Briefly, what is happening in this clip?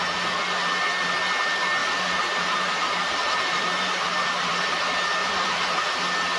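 Oxy-fuel pattern-tracing cutting torch burning through Hardox wear plate: a steady rushing hiss of the cutting flame and oxygen jet, with a faint steady high whistle and a low hum underneath.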